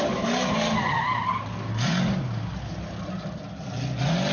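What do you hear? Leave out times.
Chevrolet C10 pickup's engine revving up and falling back over and over as it is driven hard through autocross cones, with tires squealing in the turns.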